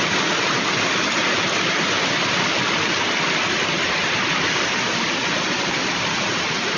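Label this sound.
waterfall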